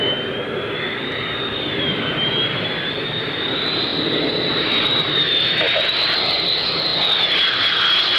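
General Dynamics F-111's twin Pratt & Whitney TF30 turbofans on final approach to land: a high whine that wavers slightly in pitch over a steady jet roar, growing a little louder as the jet comes closer.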